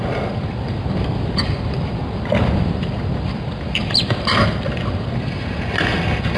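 Zebra hooves clicking and tapping on hard, dry ground as the herd moves around the waterhole, with two sharper clicks about two and a half and six seconds in and a short run of taps in between, over a steady low rumble.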